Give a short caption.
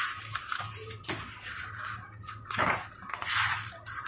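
Paper pages of a book rustling and flapping as they are turned by hand: a series of short rustles.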